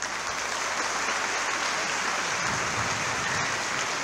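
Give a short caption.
Audience in a concert hall applauding.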